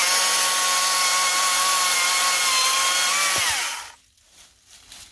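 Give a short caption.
Stihl MSA 140 C cordless battery chainsaw, its electric motor running at full speed with a steady high whine while cutting a beech log. It runs in spells and winds down in pitch each time the trigger is released.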